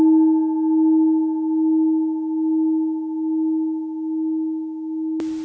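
A singing bowl struck once, ringing on with a slow, even wavering in loudness as it gradually fades. Near the end a faint background hiss comes in under the still-sounding tone.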